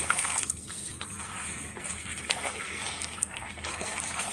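River water splashing right at the start, then trickling and lapping with small drips.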